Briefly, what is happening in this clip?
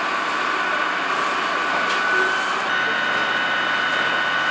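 A fire engine's pump engine runs steadily with a high continuous whine.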